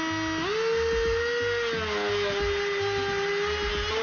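Black+Decker rotary tool spinning a small abrasive sanding drum against the steel of an excavator blade: a steady high-speed whine that jumps up in pitch about half a second in as the load eases.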